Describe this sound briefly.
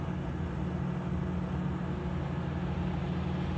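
A low, steady engine hum with no change in pitch.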